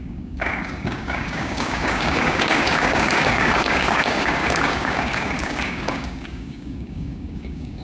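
Audience applauding: the clapping starts under half a second in, swells to its loudest midway, and dies away about five and a half seconds in.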